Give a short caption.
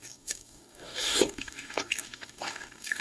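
Close-miked chewing of grilled frog meat: wet mouth clicks and soft crunches.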